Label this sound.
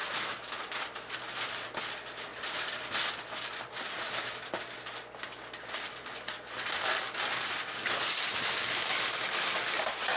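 aluminum foil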